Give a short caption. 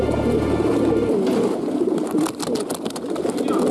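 A large group of racing pigeons cooing together in transport baskets: many overlapping coos that blend into one continuous, steady sound.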